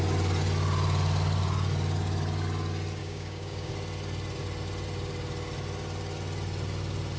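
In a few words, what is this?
truck engine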